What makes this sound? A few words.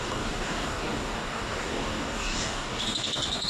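bird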